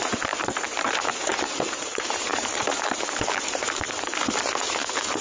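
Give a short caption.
Rain falling on foliage and the nest's dry grass: a dense, even crackle of drops over a steady high hiss.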